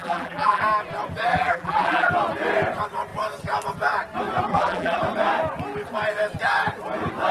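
A football team in a huddle, many players' voices shouting a team chant together in repeated loud bursts.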